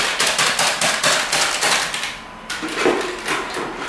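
Plastic sachet of powdered drink mix crackling and being tapped in quick rapid strokes as the powder is shaken out into a blender jar, followed by a few looser knocks and rustles about two and a half seconds in.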